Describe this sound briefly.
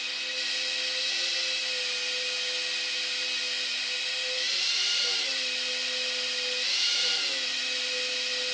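Corded electric drill boring into the hole of a wooden hammer head clamped in a vise.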